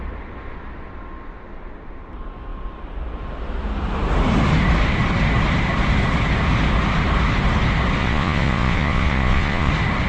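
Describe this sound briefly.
Tokaido Shinkansen bullet trains passing straight through a station at high speed. Two passes.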